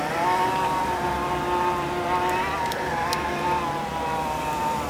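Electric drive motor of an e-bike whining steadily under load on a steep uphill climb, its pitch rising a little at first and then holding with slight wavers.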